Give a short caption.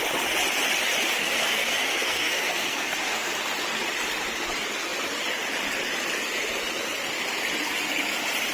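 Shallow mountain stream running and burbling over rocks and stones in a steady wash.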